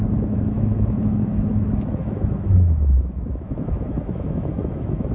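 Nissan 350Z's V6 engine and road rumble heard inside the cabin while cruising at about 40 mph. A steady low engine drone runs through the first half; about two and a half seconds in, a louder low hum falls in pitch, and after that the engine tone fades into the road rumble.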